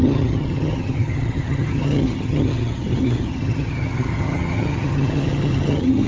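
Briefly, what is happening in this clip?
Triumph motorcycle engine heard on board.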